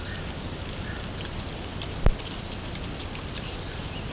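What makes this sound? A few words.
wild boar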